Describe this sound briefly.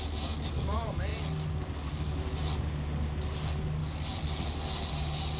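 Three Mercury outboard motors running at trolling speed, a steady low drone, under a constant hiss of wake water and wind on the microphone.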